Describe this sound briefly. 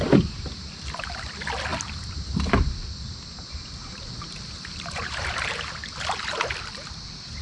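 River water splashing and sloshing in irregular bursts, with quieter stretches between, over a faint steady high hiss.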